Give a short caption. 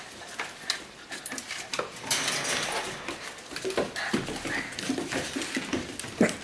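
Two puppies playing together, making short whines and yips, with their claws clicking and scrabbling on a tile floor.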